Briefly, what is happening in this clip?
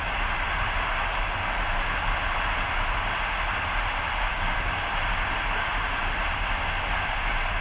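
Passenger train running at a steady speed, heard from inside the carriage: a continuous, even rumble of wheels on the rails.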